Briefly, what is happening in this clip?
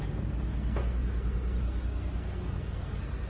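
Steady low drone of a car ferry's engines heard through the ship.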